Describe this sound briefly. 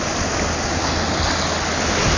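Small waves breaking and washing up a sandy beach, the foamy surf hissing over the wet sand.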